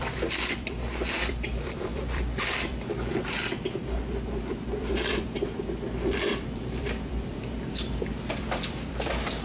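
Red wine being sipped and slurped, with air drawn through the wine in the mouth to aerate it, heard as a series of short, airy sucking slurps at irregular intervals.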